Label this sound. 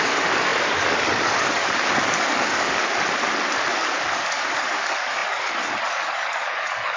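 rain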